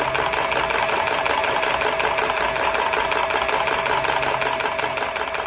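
Small mechanism of a wooden blacksmith automaton running, a rapid, even mechanical clicking with a steady hum underneath, fading away near the end.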